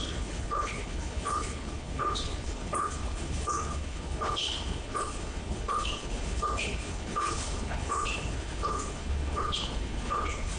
Stalingradlaan, Brussels, Belgium - dripping tap
dripping tap, kitchen at Stalingradlaan, saturday morning
(Sony PCM D50)
Région de Bruxelles-Capitale - Brussels Hoofdstedelijk Gewest, België - Belgique - Belgien, European Union, June 2013